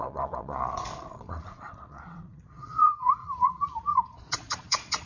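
American Akita puppies whining: a fast, pulsing whine at first, then a single high, wavering whine lasting about a second. A quick run of sharp clicks and taps follows near the end.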